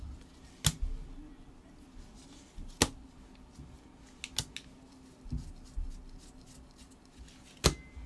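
Bowman baseball trading cards being handled and flipped one at a time by gloved hands, each card giving a sharp click or snap against the stack: five clicks at irregular intervals over a faint steady hum.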